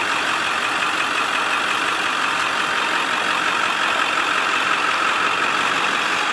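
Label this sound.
truck engine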